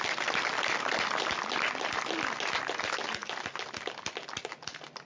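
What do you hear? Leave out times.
Audience applause.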